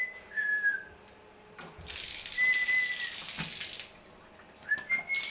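Shower run in two short bursts, water spraying onto tile for about two seconds each time, the second starting near the end. A thin, high whistling tone comes and goes in between and during the spray.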